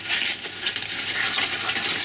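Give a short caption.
Card packet of mirror-effect foil leaves being opened and unfolded by hand, with the thin foil sheets slid out: rustling and crinkling of card and foil, with a few sharp taps and clicks.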